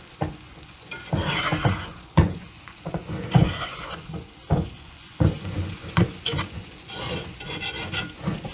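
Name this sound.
spatula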